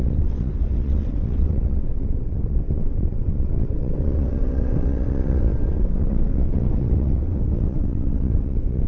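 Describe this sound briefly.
Honda Africa Twin DCT's parallel-twin engine running on the road under load, its pitch rising and falling several times as the bike accelerates and changes gear, over a steady rush of wind on the microphone.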